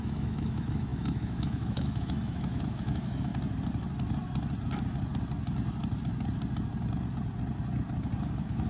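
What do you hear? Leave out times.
Modified mini pulling tractors' engines running hard under load while dragging a weight sled.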